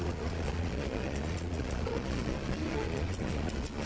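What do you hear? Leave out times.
Freight train cars rolling past at trackside.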